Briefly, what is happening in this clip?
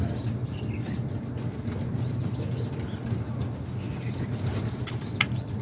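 Pigeon pecking grain from a plastic tray.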